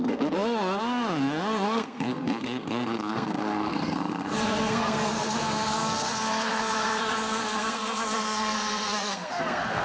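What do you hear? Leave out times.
Racing long-tail boat engines running hard at high revs.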